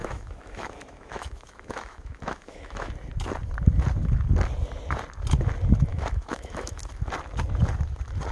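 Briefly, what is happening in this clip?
A hiker's footsteps crunching on a rocky, gravelly trail at a steady walking pace.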